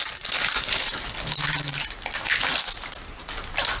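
Plastic muffin wrapper crinkling in irregular bursts as it is pulled open by hand.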